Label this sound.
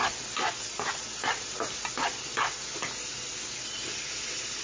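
spatula stirring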